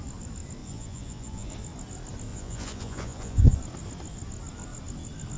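Crickets chirping steadily in the background, a fast pulsing high trill. A couple of light clicks and a short low thump about three seconds in come from handling the paint sprayer's plastic nozzle.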